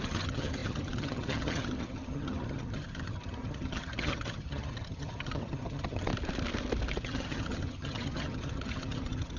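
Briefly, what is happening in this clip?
Mountain bike rolling along a dirt singletrack: tyres on the dirt and the bike rattling over the trail with dense, rapid clicks and clatter, over a steady low wind rumble on the microphone.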